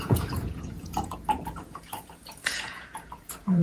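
Pink Ramazzotti aperitivo liqueur being poured from a glass bottle into a wine glass: a faint trickle with drips.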